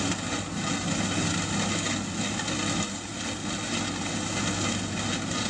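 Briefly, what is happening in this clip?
Steady drone of diesel farm-machinery engines, a front-loader tractor among them, running without a break.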